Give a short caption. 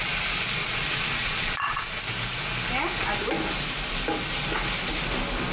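Sliced red and green chillies sizzling steadily in a hot oiled frying pan after a splash of water is added to soften them, stirred with a wooden spatula.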